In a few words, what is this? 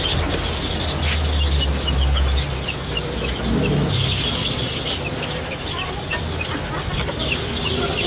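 wood handling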